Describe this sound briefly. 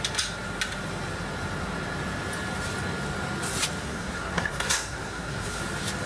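Scattered metallic clicks and clinks as a round metal ring and fittings are worked loose and lifted out of the heating-element opening of an electric storage water heater.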